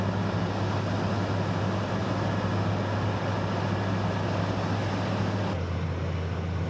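Heavy crawler crane's diesel engine running steadily under load during a lift: a constant low drone over a broad rumble. The drone steps slightly lower in pitch about five and a half seconds in.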